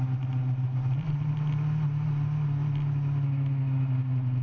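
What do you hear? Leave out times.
2005 Kawasaki ZX-10R's inline-four engine with an aftermarket DanMoto racing exhaust, heard from on the bike at speed.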